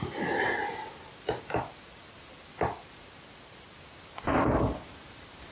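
Handling noises from fitting a flexible vacuum hose at an overhead pipe: a short scraping rub, then a few light knocks and one heavier thump about four and a half seconds in.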